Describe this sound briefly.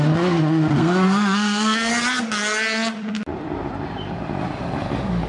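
Rally car engine revving hard through a hairpin.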